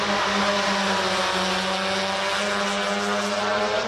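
A motor running steadily at one unchanging pitch, loud.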